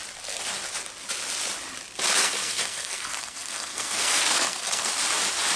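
Plastic bubble wrap crinkling and rustling as it is handled and unwrapped, with louder rustles about two seconds and four seconds in.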